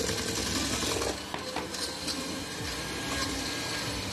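Electric hand mixer running steadily in stiff-beaten egg whites in a stainless steel bowl as sugar is added, with a few sharp clicks of the beaters against the metal bowl.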